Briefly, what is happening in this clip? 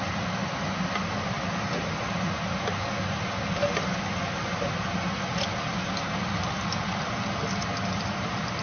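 Sliced red onions sizzling steadily in butter and olive oil in an enamelled cast-iron Dutch oven, with a few faint clicks and a steady low hum underneath.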